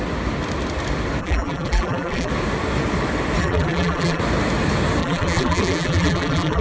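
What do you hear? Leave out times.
A diesel locomotive hauling a brake van and new Meitetsu 3150-series electric cars slowly past.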